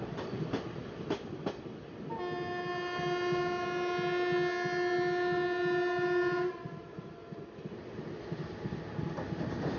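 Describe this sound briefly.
Express train coach wheels clicking over rail joints, heard from the open coach door.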